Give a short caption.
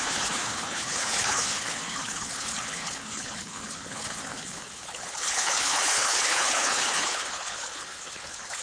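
Muddy pond water rushing and sloshing around a half-submerged pickup truck.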